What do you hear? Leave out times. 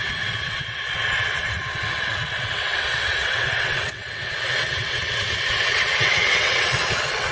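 Twin Pratt & Whitney PW545C turbofans of a Cessna Citation XLS+ (560XL) business jet running at taxi power as the jet rolls toward the listener: a steady high whine over a low rumble.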